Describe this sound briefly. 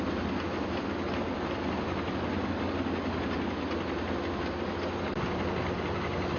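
Cheetah compact tracked rice combine harvester running while cutting rice: an even, unbroken machine noise of engine and working machinery, with a steady hum.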